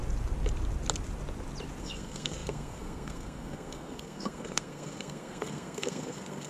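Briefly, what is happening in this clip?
House sparrows chirping at a seed feeder: many short, scattered chirps and ticks.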